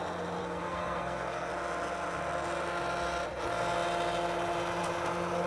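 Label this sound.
immersion blender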